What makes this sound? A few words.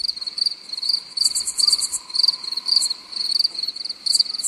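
cricket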